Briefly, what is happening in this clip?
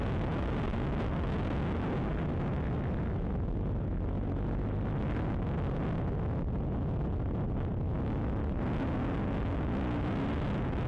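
Kawasaki KX250F four-stroke single-cylinder motocross engine revving hard under acceleration, rising and falling with the throttle and easing off briefly several times, with wind rushing over the onboard microphone. Very loud throughout.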